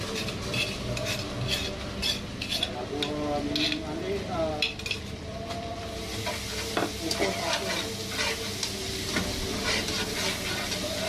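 Ground chili paste frying with shallots and garlic in a non-stick frying pan: oil sizzling while a metal spatula and fork scrape and tap against the pan as it is stirred. The sizzle grows stronger about halfway through.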